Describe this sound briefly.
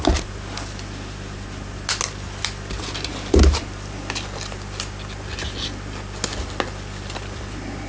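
Hands handling die-cut paper flowers and leaves and pressing them onto a card on a craft mat: soft scattered taps, clicks and paper rustles.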